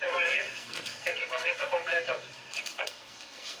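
Speech over a two-way radio: a voice talking for about two seconds, then quieter, with a few short clicks about three seconds in.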